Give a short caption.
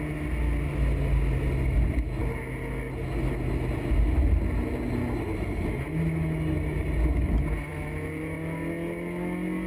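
Vintage race car's engine heard from inside the open cockpit under racing load.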